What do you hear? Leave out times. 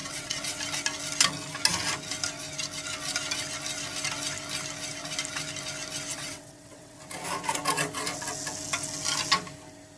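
A utensil stirring and scraping a thin chocolate milk and starch mixture around a stainless steel saucepan, in continuous strokes with a few brief pauses; the stirring is kept up so the starch does not stick to the bottom as it heats. A steady faint hum runs underneath.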